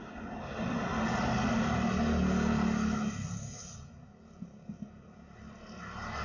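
A road vehicle passing close by, its noise swelling to a peak one and a half to two and a half seconds in and fading away, with a second vehicle approaching near the end.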